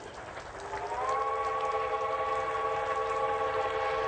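Southern Pacific five-chime steam whistle on Sierra Railway locomotive No. 34 blowing. One blast stops right at the start, and after a short gap a long second blast begins, sliding up in pitch about a second in and then held as a steady chord of several notes.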